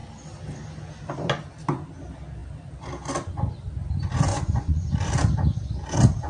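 Scissors snipping through folded fabric in a series of short cuts, with the cloth rustling as it is handled. The snips start about a second in and come more often from about three seconds on.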